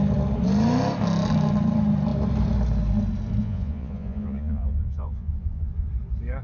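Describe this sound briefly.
Land Rover ambulance engine, currently running on LPG, idling steadily.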